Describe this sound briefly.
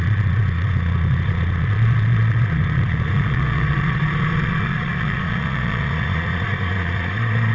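Motorcycle engine running at track speed as heard from a camera mounted on the bike, with steady wind rush.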